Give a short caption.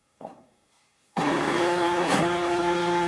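The electric motor of a sheet-metal stamping press runs with a steady hum and a few sharp clicks.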